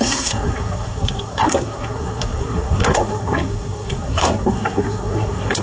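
Sharp knocks and clicks from fishing gear and the kayak being handled, a few strong ones spaced roughly a second and a half apart, over a steady low hum.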